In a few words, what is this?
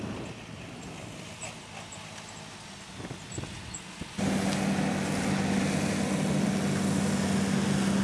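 industrial machine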